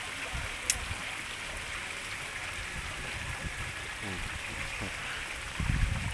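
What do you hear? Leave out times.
Steady outdoor background hiss.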